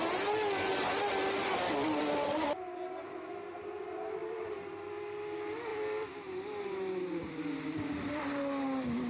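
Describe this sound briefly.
Hill-climb race car engines at full throttle, pitch rising and dropping repeatedly through gear changes and corners.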